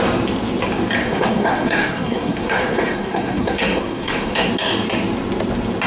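Diced peppers, zucchini and aubergine going into a hot oiled pan and sizzling, while a utensil scrapes and clinks repeatedly against the glass bowl, the sharpest clinks about four and a half seconds in.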